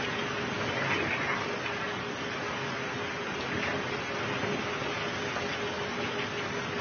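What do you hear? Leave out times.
Steady rushing noise of rain and water on a wet steel barge deck, over a constant machine hum.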